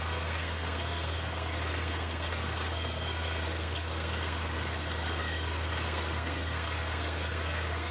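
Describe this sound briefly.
Heavy engine of a borewell drilling rig running at a constant speed, a loud, steady deep hum with no change throughout.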